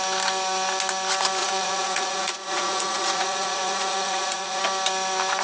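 Cardboard box flaps and plastic-wrapped parts being handled and unpacked, with scattered sharp crackles and clicks. A steady hum runs underneath.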